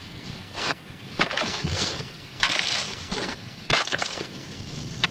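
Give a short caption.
Axes chopping into glacier ice.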